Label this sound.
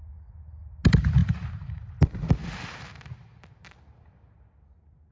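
firework shell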